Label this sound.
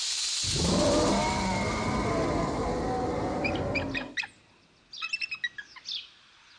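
bird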